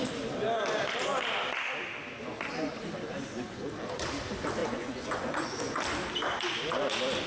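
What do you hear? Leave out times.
Table tennis ball clicking off the table and the players' paddles in quick, irregular strokes during rallies, with voices talking in the background.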